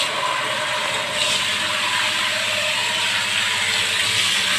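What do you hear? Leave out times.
Water rushing hard out of the drain of a jetmatic pump's pressure tank, with a rattling, sputtering texture.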